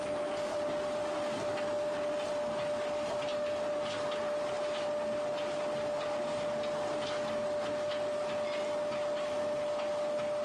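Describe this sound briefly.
Veneer peeling and clipping lathe running as it peels a log into veneer: a steady machine noise with a constant whine, a rasping of wood and scattered small ticks.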